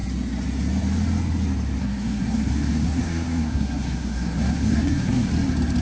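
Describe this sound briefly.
Twin-turbo Dodge Viper V10 idling steadily on its first run, its throttle blipped by hand at the throttle body.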